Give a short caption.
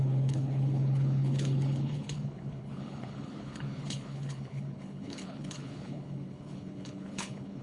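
A cat eating wet food from a metal tray: chewing and licking, with scattered sharp clicks of teeth or tongue against the tray.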